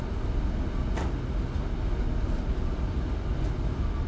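Steady low rumble of room background noise, such as ventilation, with no speech. A single faint click comes about a second in.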